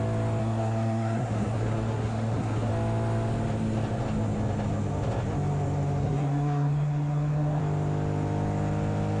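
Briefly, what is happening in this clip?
Peugeot 208 Rally4's turbocharged three-cylinder engine pulling hard under acceleration.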